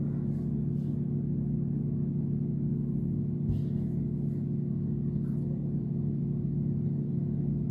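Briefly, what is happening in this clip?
Steady low hum of a running machine or appliance, unchanging, with a few faint short clicks and rustles on top.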